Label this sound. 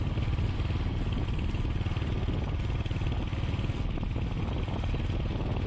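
vehicle engine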